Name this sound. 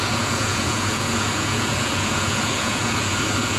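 hand mixer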